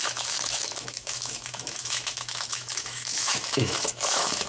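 Foil trading-card pack wrapper crinkling and crackling as it is handled and crumpled, busiest near the end.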